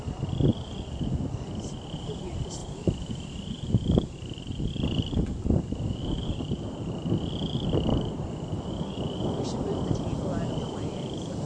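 Frogs calling in short rising trills, about one a second, over a continuous low rumble of rolling thunder and wind on the microphone.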